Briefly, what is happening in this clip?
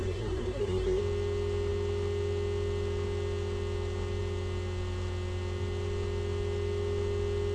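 Steady electrical mains hum with a fainter steady tone above it.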